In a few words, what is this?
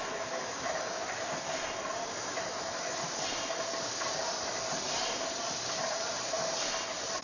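steam engine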